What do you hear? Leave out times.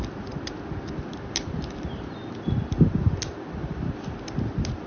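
Lock pick working the pin-tumbler cylinder of a Blossom 50 mm padlock: small, irregular metallic clicks and light scrapes as the pick moves against the pins.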